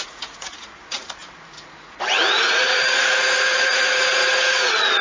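A few light clicks and taps, then a Bissell AirSwivel upright vacuum switches on about halfway through: its motor whine rises quickly and holds steady over loud rushing air, with a puff of air from the airflow indicator valve on top of the canister, the sign that something is blocked. Near the end the whine starts to fall in pitch.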